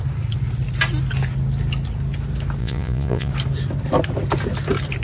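Scattered clicks and light knocks of people eating at a table, hands and utensils on bowls and plates, with one sharper click about half a second in, over a steady low hum.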